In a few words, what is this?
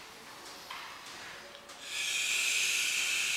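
breath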